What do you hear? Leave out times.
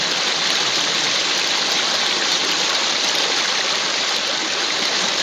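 River water pouring and splashing over rocks in a short waterfall, heard close up: a loud, steady, hissing rush.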